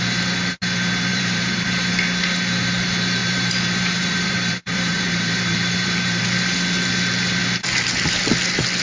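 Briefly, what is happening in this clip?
Steady rushing hiss of water and running circulating pumps in a chiller plant pump room, broken by several brief dropouts.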